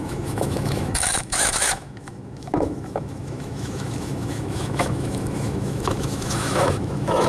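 Metal clatter from handling a car battery's disconnected negative terminal clamp: two short rattles about a second in, a sharp click near three seconds, then a few faint taps.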